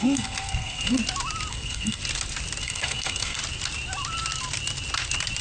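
Campfire crackling with a steady trill of crickets, while an owl gives a run of soft, evenly spaced hoots, about one a second, that ends about two seconds in. A few short, higher gliding calls come over the top.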